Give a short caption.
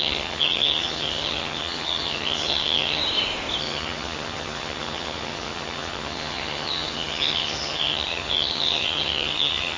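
Forest birdsong: many short chirps and trilled phrases from several small birds over a steady background hiss.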